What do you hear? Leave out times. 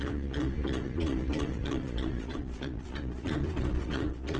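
Samsung top-load washing machine spinning its tub.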